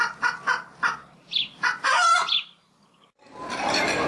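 Chicken clucking in a run of short calls, then a rooster crowing once about two seconds in.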